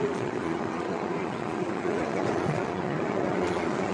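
Volvo B9R coach cruising at highway speed, heard from inside the cabin: a steady drone of the engine mixed with tyre and road noise.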